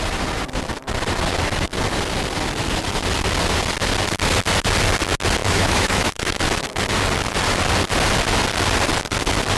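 Loud television static hiss, an even rushing noise across all pitches, cut by many very short dropouts.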